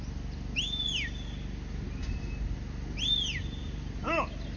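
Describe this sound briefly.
Shepherd's whistle commands to a herding dog.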